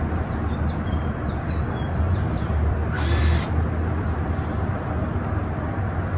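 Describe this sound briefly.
Cordless drill running into pine 2x4 boards in bursts.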